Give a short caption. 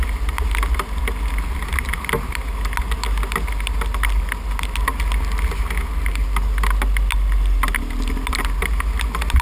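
Wind buffeting the microphone of a helmet camera on a 300cc two-stroke dirt bike, with the engine running muffled underneath.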